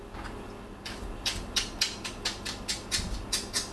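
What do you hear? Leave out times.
Kitchen knife chopping a piece of palm sugar on a cutting board.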